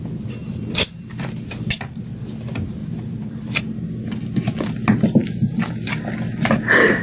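Scattered light taps and clicks from a cat rolling and playing on a wooden floor, coming thicker in the second half, over a low steady hum.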